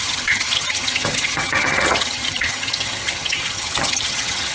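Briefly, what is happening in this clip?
Chopped garlic and dried red chilies sizzling and crackling in very hot oil in a frying pan.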